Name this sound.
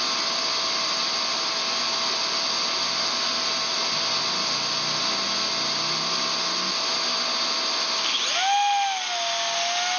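miter saw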